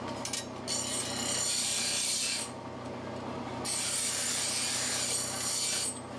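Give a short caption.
Wood rubbing and scraping with scattered sharp knocks as a wooden homi handle is worked at a small bench machine.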